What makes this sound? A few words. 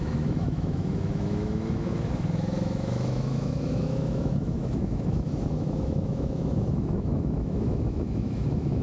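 motorcycle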